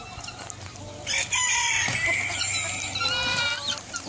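A rooster crows once, a long call starting about a second in, with chickens clucking around it.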